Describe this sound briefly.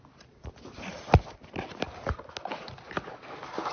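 Handling noise as a wooden-handled wrench multi-tool is taken out of its gift box.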